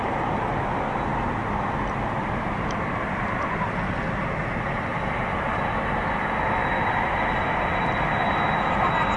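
Twin jet engines of a Japan Airlines Boeing 767-300ER, General Electric CF6-80C2 turbofans, running at low taxi thrust as the airliner turns on the runway. A steady engine noise that grows a little louder in the second half, with a thin high whine coming in about halfway.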